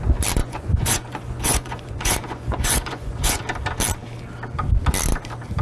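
Ratchet with a T25 Torx socket tightening a radiator mounting bolt. The pawl clicks in a run of short strokes, about two a second, with a brief pause near the end.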